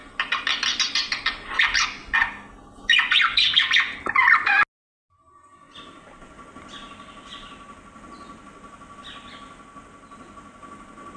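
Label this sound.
budgerigar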